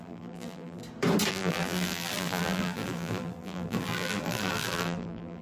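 Thin metal oven drip tray being handled and slid into the bottom of a countertop oven, scraping and rattling for about four seconds.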